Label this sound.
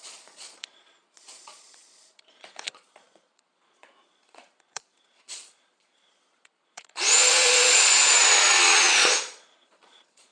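press tool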